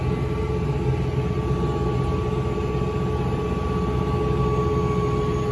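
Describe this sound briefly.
A vehicle engine running steadily while driving: a low rumble with a steady whine above it.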